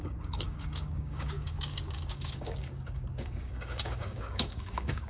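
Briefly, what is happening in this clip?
Rottweiler puppy eating dry kibble from a stainless steel bowl: many irregular sharp crunches and clicks as she chews.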